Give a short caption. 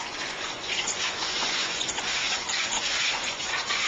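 A dog gnawing at a meaty bone held in a person's hand: faint, irregular clicks and scrapes of teeth on bone.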